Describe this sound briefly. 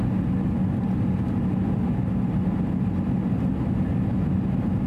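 Airbus A320-214 cabin noise.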